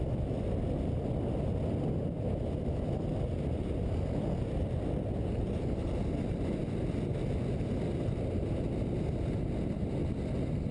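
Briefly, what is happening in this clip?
Steady low rumble of a luge sled sliding at about 30 km/h down a groomed snow track, its runners running over the ridged snow, mixed with wind on the microphone.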